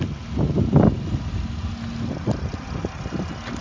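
The 3.6-liter VVT V6 of a 2019 Dodge Grand Caravan idling under the open hood, overlaid by irregular rumbling wind noise on the microphone, strongest about a second in.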